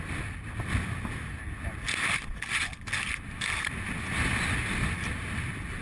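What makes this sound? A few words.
wind noise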